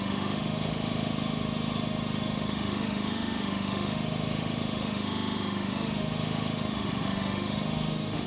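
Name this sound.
generator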